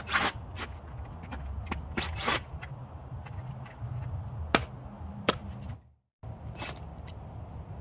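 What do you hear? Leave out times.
Hand tool work on scrap aluminum extrusion: scraping and working at the metal.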